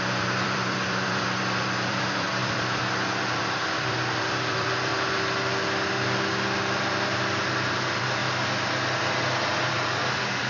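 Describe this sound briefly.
Car engine running loudly at a steady speed, with a dense rushing noise over its note.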